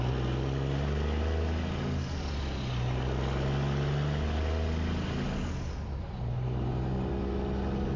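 Semi truck's diesel engine running while the truck drives, heard from outside the cab with rushing air noise. The engine note shifts pitch a few times, and the hiss dies away about six seconds in.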